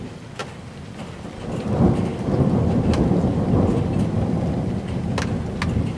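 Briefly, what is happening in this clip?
Rain falling steadily with scattered sharp drop clicks, and two long rolls of thunder from a supercell thunderstorm.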